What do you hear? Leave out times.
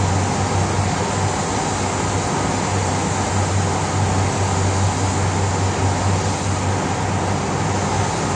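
Compressed-air spray gun hissing steadily as paint is sprayed onto a car body, over the steady hum of a spray booth's ventilation fans.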